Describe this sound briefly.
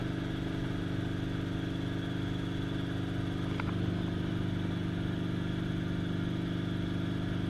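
Helicopter engine and rotor running steadily in flight, heard from inside the cockpit as an even drone.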